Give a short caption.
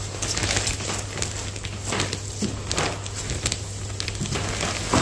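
Soft rustling and scattered small clicks from gloved hands and gauze handling and wiping a toe.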